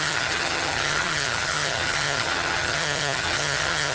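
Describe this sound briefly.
Knocks and clatter over a low rumble.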